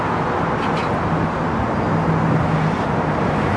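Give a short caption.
Steady open-air beach ambience.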